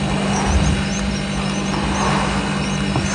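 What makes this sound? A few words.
nestling bird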